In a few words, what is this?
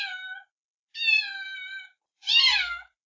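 cat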